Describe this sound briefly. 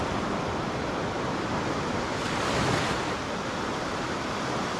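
Ocean surf breaking and washing up a beach: a steady rush of waves, with wind on the microphone and a few brief thumps.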